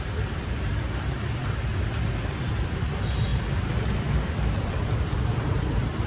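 Steady street traffic noise from motorbikes and cars on a wet road, an even hiss over a heavy low rumble.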